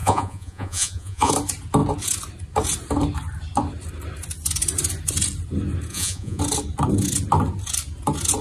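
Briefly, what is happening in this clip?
Kitchen knife cutting peeled raw potatoes held in the hand into small cubes: an irregular run of crisp cuts, with the pieces dropping into a bowl.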